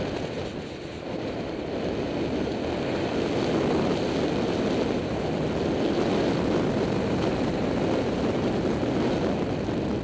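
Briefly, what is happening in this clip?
Motorbike riding along a winding road.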